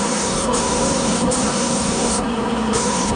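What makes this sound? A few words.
spray gun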